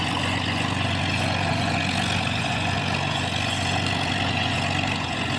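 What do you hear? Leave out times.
Farmall tractor engine running steadily while it pulls a weight-transfer sled, its low drone holding an even pitch throughout.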